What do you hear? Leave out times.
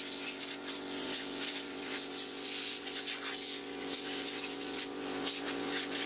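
Compressed air hissing from a blow gun, swelling and easing as it is aimed into a desktop computer's case fans and power supply. Under it, the air compressor runs with a steady hum.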